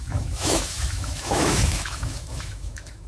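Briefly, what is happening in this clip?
Splashing and rustling at the pond's edge as hands work in the water among reeds, in a few short noisy bursts.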